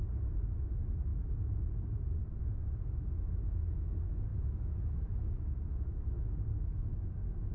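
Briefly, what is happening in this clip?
Car travelling on a toll road at speed: a steady low road rumble.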